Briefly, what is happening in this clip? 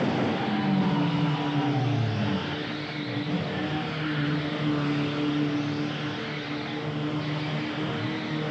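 Tube-frame buggy's engine running hard as the buggy spins doughnuts.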